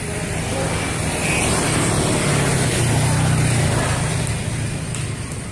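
Motor scooter passing close by on a paved road: the engine hum and tyre noise grow louder, peak about three and a half seconds in, then fade away.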